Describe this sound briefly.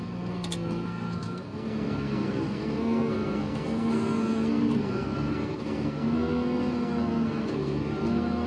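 Wheel loader's diesel engine working under changing load, heard from inside the cab.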